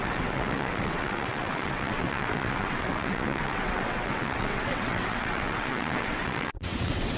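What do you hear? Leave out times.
Strong blizzard wind blowing, with gusts buffeting the microphone.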